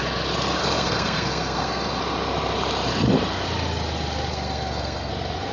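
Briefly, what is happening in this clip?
Riding on a two-wheeler in town traffic: steady engine and road noise with wind on the microphone.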